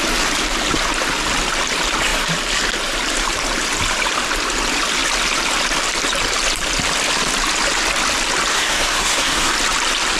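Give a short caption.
Mountain stream running over rocks, a steady rushing that grows gradually louder, with a few sharp clicks scattered through it.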